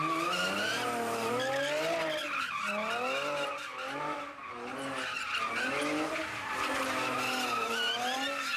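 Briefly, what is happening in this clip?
A car spinning donuts.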